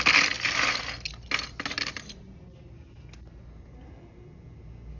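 Metal pinback buttons clinking and rattling against each other as a hand stirs through a wooden tray heaped with them; the clatter stops a little over two seconds in.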